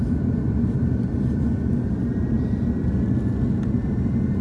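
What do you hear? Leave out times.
Cabin noise of an Airbus A330-300 on final approach and landing: a steady rumble of its Rolls-Royce Trent 700 engines and airflow, with several whining engine tones.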